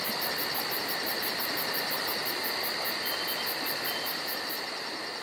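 Chorus of insects: a very high chirp pulsing about five times a second over a steady buzzing trill, fading out near the end.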